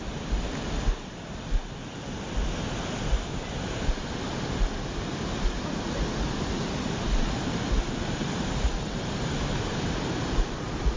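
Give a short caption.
Steady rush of whitewater from river rapids.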